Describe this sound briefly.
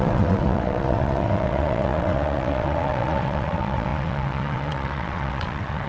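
Steady engine drone with a low rumble and two held tones that slowly drift in pitch.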